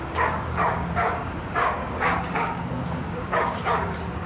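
An animal giving a rapid series of short yelping calls, each falling in pitch, about two or three a second with a brief pause midway.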